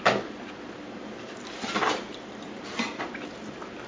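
Close-miked eating of vegetable pancake: soft wet chewing and mouth smacks, with a few short clicks of a metal spoon and fork against the plate.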